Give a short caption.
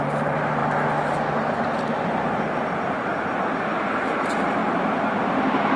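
Steady drone of a distant engine, its low pitch slowly shifting, with a few faint clicks.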